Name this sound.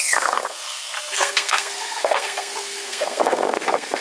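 trim router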